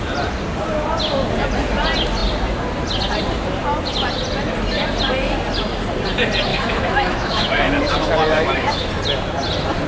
Easo Plaza, Donostia, Gipuzkoa, Espagne - Easo Plaza
Easo Plaza
Captation : ZOOM H6
Gipuzkoa, Euskadi, España, 28 May 2022, 11:00